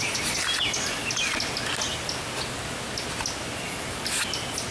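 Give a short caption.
Birds giving short high chirps, some sliding downward, scattered through, among many quick sharp clicks; no thunder is heard.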